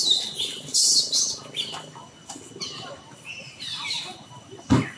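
Macaques giving shrill, high-pitched squeals and screeches in bursts, the loudest about a second in, with more calls a few seconds later. A single thump near the end.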